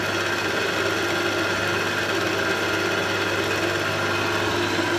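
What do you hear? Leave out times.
Milling machine spindle motor running steadily with a small drill in the chuck, for drilling holes in a brass bezel.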